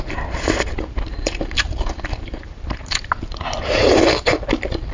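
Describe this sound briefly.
Close-miked mouth sounds of eating rice vermicelli noodles, crunchy bean sprouts and mustard greens from a spicy beef meatball soup: chewing and slurping with many small crisp clicks.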